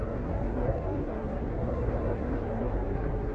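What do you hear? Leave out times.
Buell XB12X motorcycle's air-cooled 1203 cc V-twin running under way, with heavy wind rush on the microphone.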